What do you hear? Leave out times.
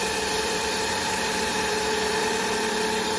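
CNC wood lathe running, its electric motors whining steadily over the hiss of the sanding wheel working a turning wooden blank.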